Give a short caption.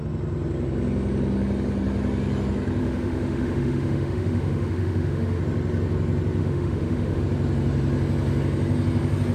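Caterpillar 3406E diesel of a Peterbilt 379, heard from inside the cab while pulling up through the gears of its 18-speed transmission.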